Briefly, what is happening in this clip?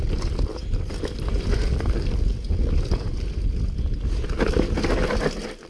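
Mountain bike descending a dirt trail at speed: wind buffeting the microphone and knobbly tyres rolling over dirt, with frequent knocks and rattles from the bike over bumps.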